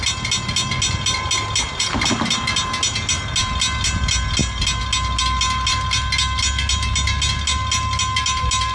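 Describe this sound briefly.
Railroad grade-crossing warning bell ringing rapidly and steadily as the crossing gates come down.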